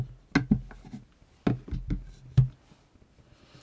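A board being set down and shifted on a work top: a handful of short knocks and bumps over the first three seconds.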